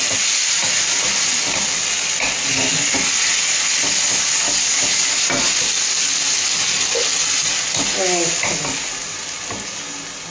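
Ravioli sizzling in a frying pan with nduja and smoked provola melting over them, stirred with a wooden spoon that clicks against the pan a couple of times. The sizzling fades somewhat near the end.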